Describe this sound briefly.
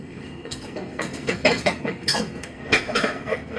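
Dishes and utensils clinking and clattering on a kitchen counter as a plate is set out and food is served onto it: a few light clicks.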